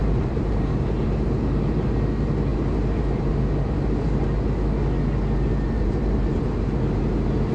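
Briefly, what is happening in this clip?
Steady cabin noise inside an Airbus A320 in flight on its descent: a constant low rumble of engines and rushing air with a steady hum under it.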